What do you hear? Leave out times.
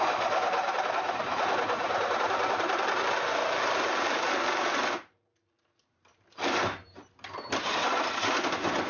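Reciprocating saw cutting through a thin sheet-metal water heater shroud, with a buzzing, rattling run.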